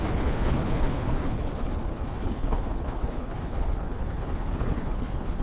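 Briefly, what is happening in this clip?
Heavy Pacific surf breaking on a rocky shore: a loud, unbroken wash of breaking and churning water, with wind on the microphone.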